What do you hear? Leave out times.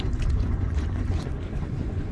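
Steady low rumble of wind and the boat on open sea.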